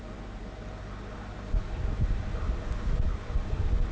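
Low rumbling and buffeting on the microphone over a steady low hum, growing louder and uneven about two seconds in.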